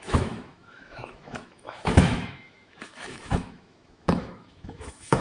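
About five separate knocks and thuds, the loudest about two seconds in, as new metal exhaust parts are handled and set down.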